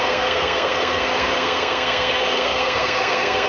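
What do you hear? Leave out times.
Countertop blender running steadily, blending a liquid marinade: an even whir at a constant pitch.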